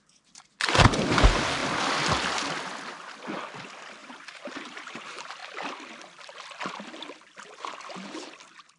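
A person diving into a cold glacial mountain lake: a sudden loud splash about half a second in, then churning water and the smaller irregular splashes of swimming strokes.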